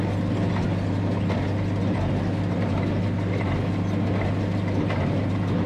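John Deere tractor engine running steadily under load, driving a Hesston small square baler whose pickup and plunger mechanism clatter along as it bales hay.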